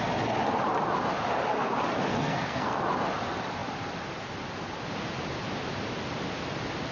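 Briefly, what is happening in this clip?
Subaru Outback driving past.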